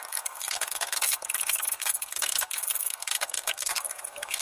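Light, irregular metal clicks and rattles: a steel pin and bar knocking against an aluminium motorcycle clutch housing on steel plates.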